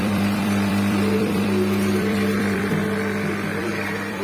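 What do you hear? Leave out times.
Electric groundnut roaster running: a steady motor hum under the uneven rattle of roasted peanuts tumbling over stainless steel trays and chutes.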